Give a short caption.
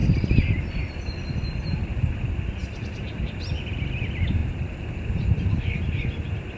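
Wild birds calling in scattered short chirps and quick falling notes over a steady, high insect drone. A low rumble sits underneath.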